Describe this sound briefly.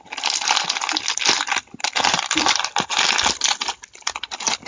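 Plastic mailer bag crinkling and tearing as it is ripped open by hand, with several sharp cracks along the way.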